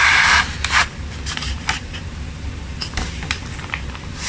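Pages and cover of a paperback picture book being turned over and closed by hand: a short paper swish at the start, a light tap about a second in, faint ticks, and another swish near the end.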